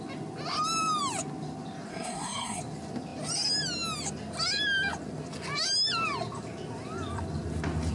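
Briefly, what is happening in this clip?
Newborn Ragdoll kittens mewing.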